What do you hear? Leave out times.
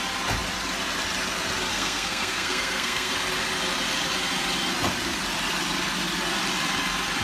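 Robot vacuum cleaner running steadily, its motor humming and brushes whirring, with a few faint knocks.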